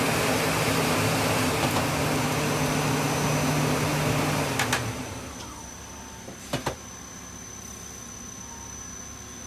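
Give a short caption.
Takisawa TT2100G CNC lathe spindle and chuck spinning up, running with a steady loud whir.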